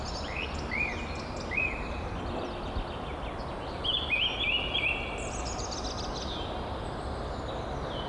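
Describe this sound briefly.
Wild birds calling over a steady outdoor background noise.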